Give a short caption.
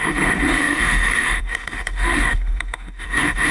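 Snow shovel blade scraping and pushing snow across wooden deck boards, a steady grinding scrape with scattered knocks as the blade catches on the boards.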